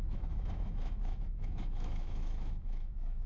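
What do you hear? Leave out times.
A moving road vehicle: a heavy, steady low engine and road rumble with many short knocks and rattles over it.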